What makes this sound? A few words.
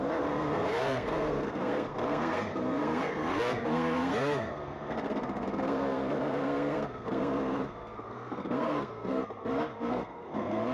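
motorcycle engine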